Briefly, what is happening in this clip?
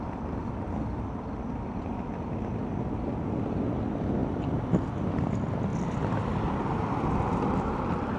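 Steady outdoor noise at a railway platform.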